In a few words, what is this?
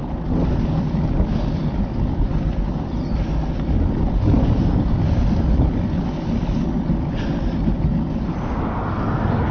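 wind noise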